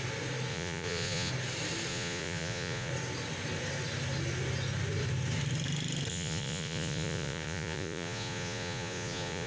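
Steady mechanical hum with an even whooshing noise over it, growing louder for a couple of seconds midway.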